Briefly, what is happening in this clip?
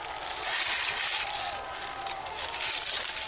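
Foil trading-card pack wrapper being torn open and crinkled by hand, in a run of rustling bursts.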